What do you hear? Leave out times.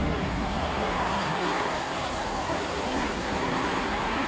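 A Network Turbo diesel multiple unit rolling into the platform.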